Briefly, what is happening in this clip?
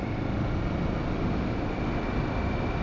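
Kawasaki Vulcan S 650's parallel-twin engine accelerating.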